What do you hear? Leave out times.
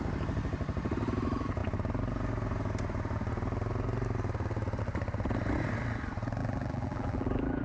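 Off-road dirt bike engine running at low trail speed, revving up and down with the throttle over rough forest ground.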